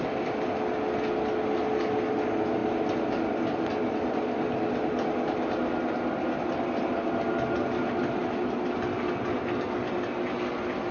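OO gauge model trains running on the layout: a steady whirring hum from the models' electric motors, with faint ticking of wheels over the track.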